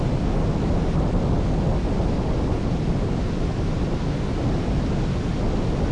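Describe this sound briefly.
Airflow rushing past a glider in flight, buffeting a camera microphone mounted outside on the wing.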